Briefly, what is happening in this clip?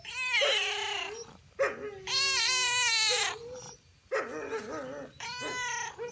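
Cat meowing over and over, a dozen or more long calls that bend in pitch, begging for food.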